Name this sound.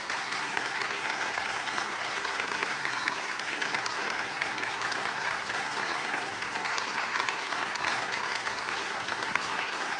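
applause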